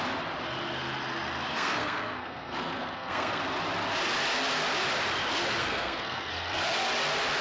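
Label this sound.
monster truck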